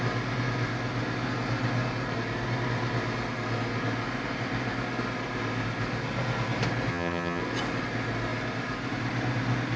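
Massey Ferguson 5455 tractor's four-cylinder diesel engine running steadily while driving on the road, heard from inside the cab as an even, unchanging drone.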